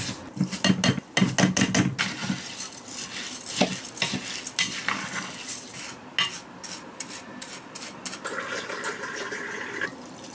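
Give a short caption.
Rice being prepared in a cooker's inner pot.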